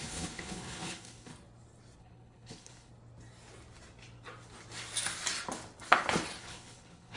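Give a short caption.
Cardboard shipping boxes being handled and opened on a concrete floor: cardboard sliding, flaps scraping and rustling, with a few sharp knocks.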